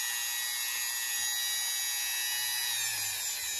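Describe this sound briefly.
Small high-speed rotary tool with a polishing wheel whining as it polishes the metal wheels of a model train truck. Its pitch wavers up and down as the wheel is pressed on and eased off.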